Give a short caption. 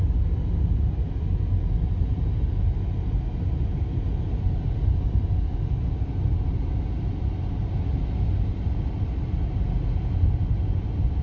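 Steady low rumble of a moving car, heard from inside the cabin: tyre, road and engine noise.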